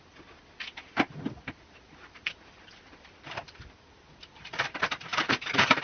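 Makeup products being put away into an open drawer: scattered light clicks and knocks, with a quick run of clattering clicks near the end.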